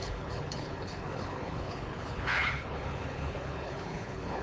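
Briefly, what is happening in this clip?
Small metallic clicks and clinks of nuts and bolts being worked loose by hand on the cast bush-type hub of a straw reaper's thresher pulley.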